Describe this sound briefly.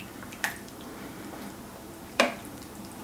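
Serving spoon knocking and scraping against the stoneware crock of a slow cooker while scooping chicken and sauce, with wet squishing and dripping sauce. Three sharper knocks.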